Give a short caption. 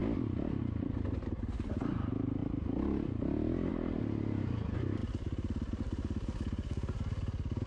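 Yamaha off-road dirt bike's engine under way, revving up and down again and again as the throttle is worked along a tight trail.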